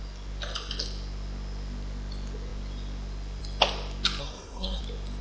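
Steady high-pitched electrical whine over a low mains hum, with a few faint keyboard clicks about half a second in and again between three and a half and four and a half seconds in.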